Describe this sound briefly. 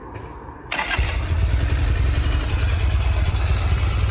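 Norton 850 Commando's parallel-twin engine being started with its CNW electric starter.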